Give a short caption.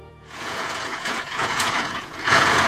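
Rain pattering on a roof window.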